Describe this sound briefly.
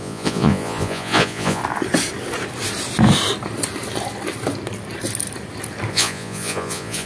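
Close-up handling and eating sounds: stainless metal tongs clicking and crisp fried food crunching.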